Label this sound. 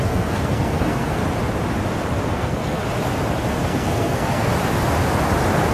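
surf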